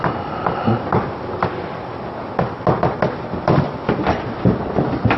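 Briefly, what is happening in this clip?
Chalk writing on a blackboard: a string of sharp taps and clicks as the chalk strikes and lifts off the board, coming in small clusters with gaps between them.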